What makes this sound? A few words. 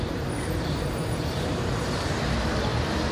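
traffic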